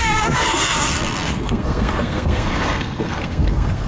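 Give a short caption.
Wind buffeting the microphone and sea water lapping against a kayak on choppy open ocean.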